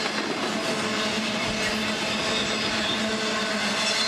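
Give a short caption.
Intermodal freight cars carrying double-stacked containers and trailers rolling steadily past, their wheels running on the rails with a constant low hum and no change in loudness.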